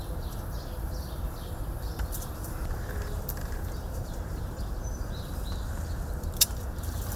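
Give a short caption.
Steady outdoor background rumble with small birds chirping, broken by two sharp clicks.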